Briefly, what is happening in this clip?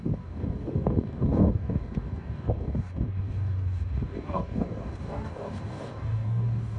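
A boat's engine running with a steady low hum as the boat moves through the water, while wind buffets the microphone in gusts.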